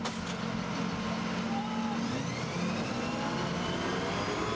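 Armoured personnel carrier's engine and drivetrain running, heard from inside the rear troop compartment. A steady low drone for the first half, then a whine that rises slowly in pitch from about halfway through.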